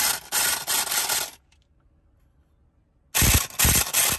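Ryobi cordless power inflator's compressor running in short bursts, switched on and off, with a loud hissing whir. One burst stops about one and a half seconds in, and after nearly two seconds of quiet another runs for about a second.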